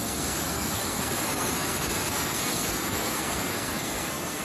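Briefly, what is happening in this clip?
Ocean surf.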